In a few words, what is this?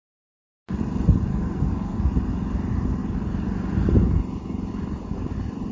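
rumble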